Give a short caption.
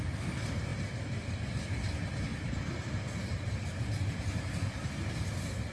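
Container flat wagons of a freight train rolling past, with a steady low rumble and clatter of wheels on rail.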